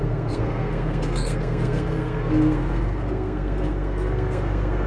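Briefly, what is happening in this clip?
Renault farm tractor's engine running steadily under load while ploughing, with a few knocks and rattles in the first part.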